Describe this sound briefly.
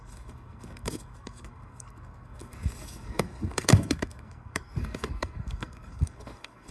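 Long needle-nose pliers clicking and scraping inside the plastic handle tube of a Shark Navigator vacuum, working loose a ballpoint pen lodged in the elbow that is clogging it. Irregular clicks and short scrapes.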